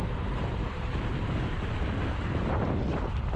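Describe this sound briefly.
Steady wind rumbling on the microphone, with sea waves washing beneath it.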